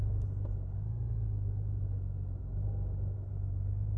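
Honda Gold Wing Tour's flat-six engine running steadily at low revs on the move, with its seven-speed dual-clutch automatic transmission driving: a smooth, low, even engine note that the rider calls silky smooth.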